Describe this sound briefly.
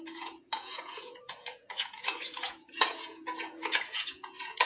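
Steel spoon clinking and scraping against a stainless steel bowl, stirring spice powder and water into a paste, with many irregular small clinks.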